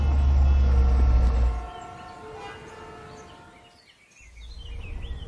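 Car engine and road rumble heard inside the cabin in traffic, with vehicle horns sounding over it. About one and a half seconds in it cuts to a quieter outdoor stretch with birds chirping, and a low rumble returns near the end.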